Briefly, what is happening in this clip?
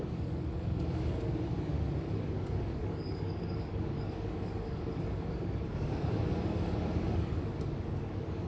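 Cabin sound inside a Mercedes-Benz Citaro Hybrid city bus on the move: a steady low engine and drivetrain drone mixed with road noise.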